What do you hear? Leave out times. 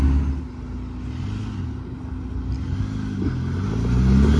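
Jeep's engine revving up and dropping back in several short surges as it crawls up a steep rocky trail at low speed.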